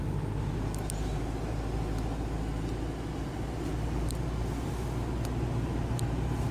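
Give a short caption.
Engine and road noise heard from inside a moving car's cabin.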